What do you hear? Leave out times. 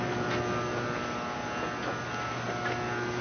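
Steady electrical mains hum with a few faint ticks.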